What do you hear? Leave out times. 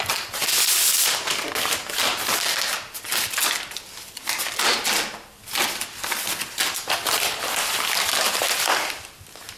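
A sheet of paper being crumpled and crinkled in the hands.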